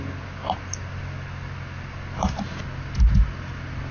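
A few faint, sharp clicks of a computer mouse and keyboard on a quiet desk, two clicks spaced well apart, followed by a couple of soft low thumps about three seconds in.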